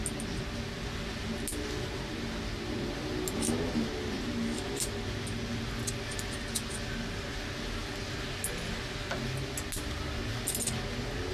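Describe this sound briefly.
Light metallic clicks and taps as lead airgun pellets are pressed through a hand-held Greyhound 4.5 mm pellet sizer, one after another.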